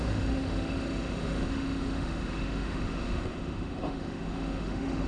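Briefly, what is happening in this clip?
Excavator's diesel engine running steadily while working its hydraulics, its note shifting slightly a few times, with a few light clicks.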